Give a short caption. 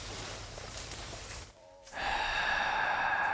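A person doing heavy, drawn-out monster breathing.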